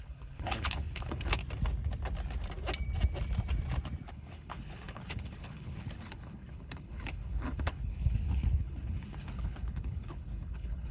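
Irregular plastic clicks and rattles from a wire and a plastic cable tie being fed through an opening in a car's centre-console trim, over a low steady rumble. A brief high ping sounds about two and a half seconds in.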